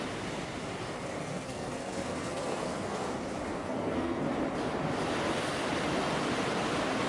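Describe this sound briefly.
WashTec EasyWash portal car wash at work: rotating brushes scrubbing a car amid water spray, giving a loud, steady rushing noise.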